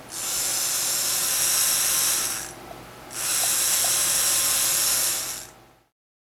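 Small DC hobby motor running with a high, hissing whir for about two seconds, stopping for under a second, then running again for about two seconds. It is being switched on and off through a transistor by an Arduino pin programmed for two seconds on and one off. The sound cuts off abruptly near the end.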